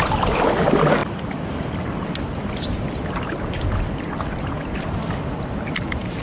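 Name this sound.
kayak paddle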